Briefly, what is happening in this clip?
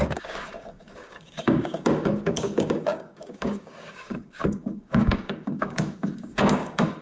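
Plastic turn-signal housing being pushed and clipped into a Honda Gold Wing GL1500 fairing: a run of irregular plastic clicks and knocks.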